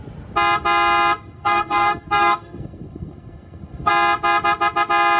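Newly installed pair of PIAA Superior Bass car horns being test-honked: one long blast, then three short toots, then a quick run of short toots ending in a longer blast. The two horns sound together as a loud two-pitch chord.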